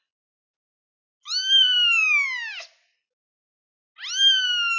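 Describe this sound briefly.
Young kitten meowing.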